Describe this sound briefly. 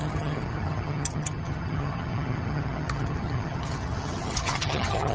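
Steady low wind rumble on the microphone, with scattered faint clicks.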